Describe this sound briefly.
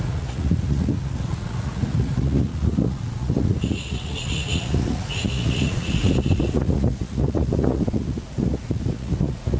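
A motor vehicle engine running.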